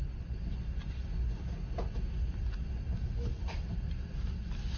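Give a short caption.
Handling noise from a cardboard mini-LP CD sleeve and its paper inserts: scattered taps, scrapes and rustles of card and paper.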